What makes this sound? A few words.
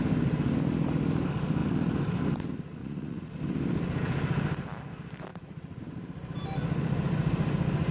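go-kart engine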